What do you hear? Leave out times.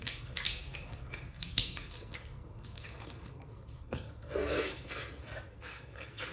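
Boiled crawfish being peeled by hand: shells crack and snap in a run of sharp clicks, with close-up wet mouth sounds of sucking and chewing.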